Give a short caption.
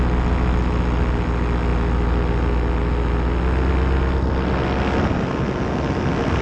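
Paramotor engine and propeller running steadily in flight.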